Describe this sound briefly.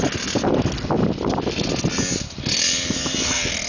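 Small children's dirt bike engine running and revving as the bike rides around, its buzzing pitch rising and falling again and again with the throttle.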